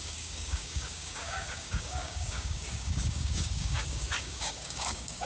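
Border Collie at play close by: a few short whining sounds about one and a half seconds in, then a quick run of scuffs and clicks as she jumps about near the end.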